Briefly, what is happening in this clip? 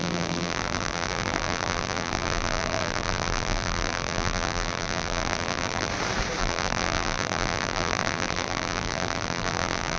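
Steady hiss of rain falling, with no speech.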